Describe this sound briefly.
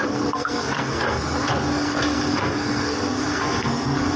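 A Hyundai Robex 330LC-9S crawler excavator running steadily at work, its diesel engine and hydraulics making a continuous hum.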